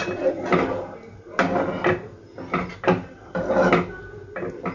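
A flat spatula scraping and stirring through curry gravy in a non-stick kadai, in about eight short strokes at uneven spacing.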